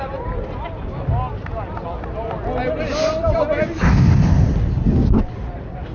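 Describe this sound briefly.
Ballpark ambience between pitches: players and fans calling out.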